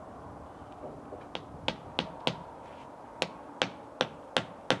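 Claw hammer driving roofing nails into the mitered corner of a foam window buck to clamp it, sharp strikes in two runs, four then five, about three a second.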